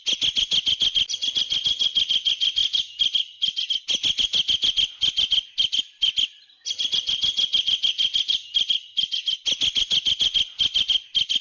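Kingfisher calling in a rapid run of shrill, even notes, several a second, with a short break about six and a half seconds in.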